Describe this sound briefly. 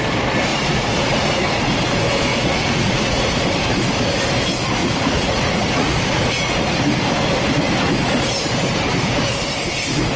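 An EF210 electric locomotive and a long rake of container wagons passing close by, a steady heavy rumble and clatter of wheels on the rails.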